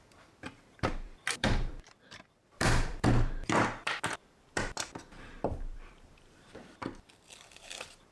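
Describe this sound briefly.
Plastic LEGO bricks clicking and knocking against each other and the tabletop as they are handled with metal tweezers, in irregular clusters of sharp taps with short pauses between.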